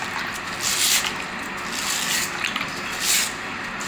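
Brush scrubbing a hedgehog's wet spines in soapy sink water, in repeated short strokes about once a second.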